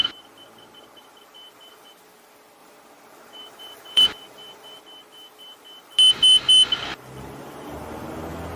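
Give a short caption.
Husky Aviat A1-B cockpit at idle power with the stick fully back near touchdown: the stall warning beeps in quick pulses, stopping and starting again.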